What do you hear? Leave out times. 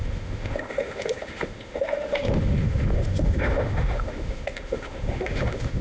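Water splashing and sloshing around a plastic kayak while a hooked bass is played alongside and brought aboard.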